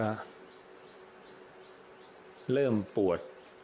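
A man speaking Thai in short phrases, a word at the start and a brief phrase near the end, with a long pause between. A faint steady hum runs under the pause.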